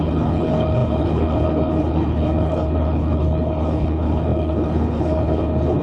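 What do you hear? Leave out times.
Cabin noise of a Boeing 737-800 climbing out after takeoff, heard from a window seat beside its CFM56-7B turbofan: a steady drone with a low hum, several steady tones and one mid-pitched tone that pulses evenly, under a steady rush of air.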